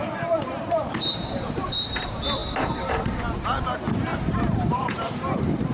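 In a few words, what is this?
football catch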